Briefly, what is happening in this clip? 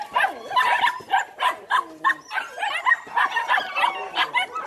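Puppy eating kibble from a stainless steel bowl: rapid, irregular crunching and clinking of food against the metal bowl, with a hand moving in the bowl.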